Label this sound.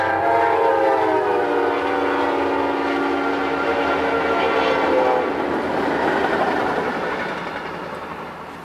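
train horn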